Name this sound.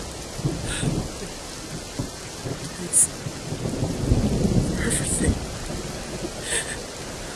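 thunderstorm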